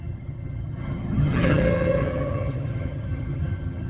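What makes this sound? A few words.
freight train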